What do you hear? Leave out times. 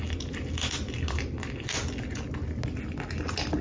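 A cat chewing a raw duck foot: irregular sharp clicks and crunches as its teeth work through the bone and cartilage, with a few louder cracks scattered through.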